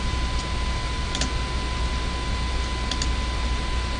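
A few faint computer mouse clicks, some in quick pairs, over a steady low electrical hum and a thin steady tone.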